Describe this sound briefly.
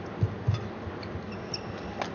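Badminton rally.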